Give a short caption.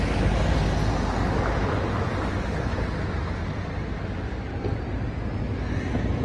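Outdoor city ambience: a steady low rumble of road traffic under a noisy street background.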